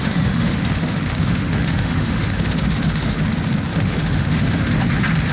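Portable gas camping stove burning under a simmering pot of stew: a steady rush with fine crackling and bubbling over it.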